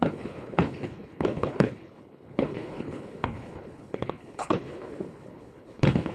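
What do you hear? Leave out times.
Aerial fireworks shells bursting: a string of sharp bangs and crackles at irregular intervals.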